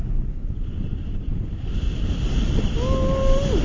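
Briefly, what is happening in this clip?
Wind rushing over the microphone of a camera carried in flight on a tandem paraglider: a loud, low rumble of buffeting that swells and eases in gusts.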